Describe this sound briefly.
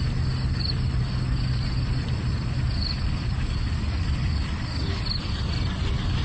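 Insects chirping in a faint, regular repeating pulse over a steady low rumble of outdoor background noise.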